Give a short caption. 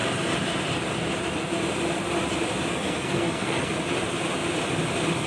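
Crushed ice blown through a large chute pipe into a fishing boat's fish hold.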